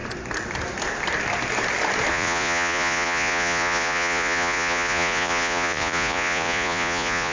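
Audience applauding, swelling over the first second and thinning out near the end.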